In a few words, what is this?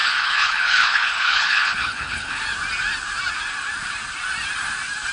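goose flock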